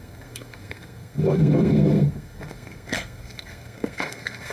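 Cardboard packaging being handled: a scraping slide of card against card lasting about a second, as a small white box is drawn out of its packaging, then a few sharp taps and clicks of the box being handled.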